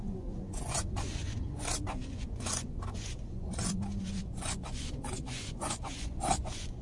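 Large scissors snipping through blouse cloth: a quick, uneven run of sharp snips, about two or three a second, starting about half a second in.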